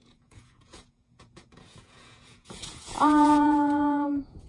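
A person's voice holds one drawn-out note at a steady pitch for about a second, a wordless hum, after a short breath. Before it there are faint small clicks of handling.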